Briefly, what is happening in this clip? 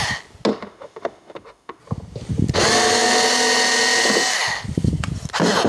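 Small cordless electric screwdriver backing screws out of a plastic trunk-lid liner.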